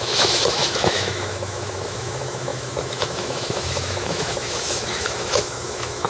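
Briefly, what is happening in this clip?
Scattered light clicks and taps of plastic toy action figures being handled by hand.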